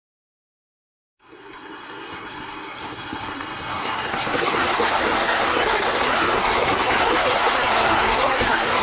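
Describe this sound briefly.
Steady rush of running, splashing water.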